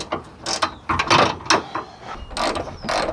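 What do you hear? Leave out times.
A hand ratchet clicking in quick, irregular runs as the tow hook bolts behind a Mazda Miata's front bumper are turned.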